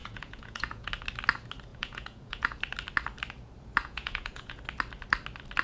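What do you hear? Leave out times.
Continuous typing on a Polaris 60% custom mechanical keyboard with lubed 8008 Ink-housing switches fitted with Raed stems, a POM full plate, case foam and GMK keycaps.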